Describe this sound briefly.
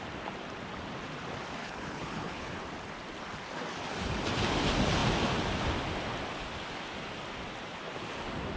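Small surf waves breaking and washing up a sandy beach, with wind on the microphone adding a low rumble.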